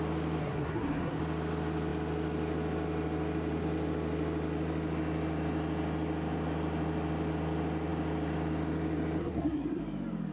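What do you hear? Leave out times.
John Deere 2210 compact tractor's three-cylinder diesel engine running steadily.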